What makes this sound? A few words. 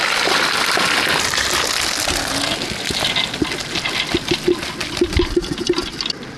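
draining water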